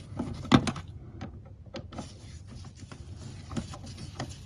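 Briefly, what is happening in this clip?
Phillips screwdriver turning out the screw of the fuel filter's mounting clamp: faint scraping and small metal clicks.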